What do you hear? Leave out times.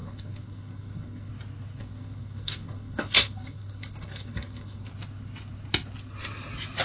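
Plastic parts being snipped off a miniature kit's sprue with side cutters.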